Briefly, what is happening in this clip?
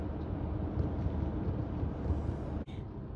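Motorhome driving on the road, heard from inside the cab: steady engine and tyre noise with a low hum.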